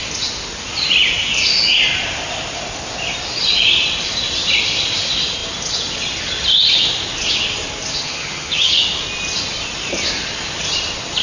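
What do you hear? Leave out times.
Birds chirping and calling over a steady hiss, many short calls, a few of them louder, like a forest birdsong ambience.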